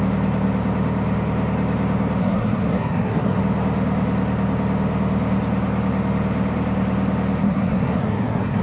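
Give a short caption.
Backhoe loader's diesel engine idling steadily.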